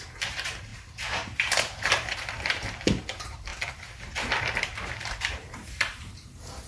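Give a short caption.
Puppies eating dry kibble and scrabbling in a food dish, knocking pieces out onto a wooden floor: a run of irregular small clicks and crunches.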